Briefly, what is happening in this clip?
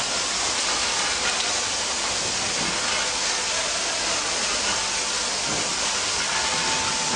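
Syringe assembly machines and vibratory bowl feeders running together on a factory floor: a steady, dense hiss-like din with scattered light clicks.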